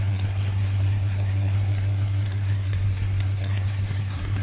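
Subaru Forester's flat-four engine running steadily with a low, even hum, the car stuck in deep mud.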